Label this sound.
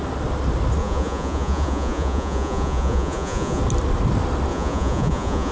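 wind noise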